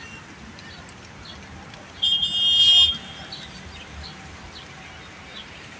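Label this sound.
vehicle horn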